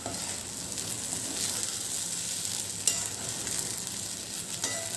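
Sabudana khichdi sizzling steadily in a coated pan over the gas while a spatula stirs and scrapes through the sago pearls and potato, with now and then a sharper scrape of the spatula on the pan.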